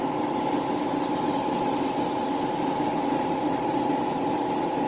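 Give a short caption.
Air compressor running steadily while a gravity-feed spray gun hisses, spraying primer.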